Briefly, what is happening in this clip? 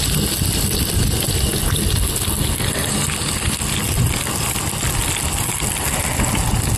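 Outdoor wind buffeting the microphone as a low rumble.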